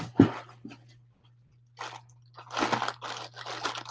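Plastic packaging bags crinkling and rustling as items are pulled from a box, in irregular bursts with a short lull in the middle.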